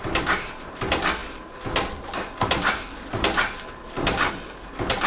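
A 125 cc single-cylinder motorcycle engine being cranked over with a compression gauge screwed into the spark-plug hole, a sharp mechanical stroke roughly every three-quarters of a second. It is a repeat compression test on a big-bore engine whose owner blames a worn piston ring for lost compression.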